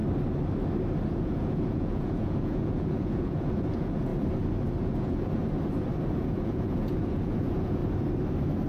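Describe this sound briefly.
Steady, low cabin noise of a Boeing 787 airliner in flight, heard from a passenger seat: the even drone of engines and airflow, with no change throughout.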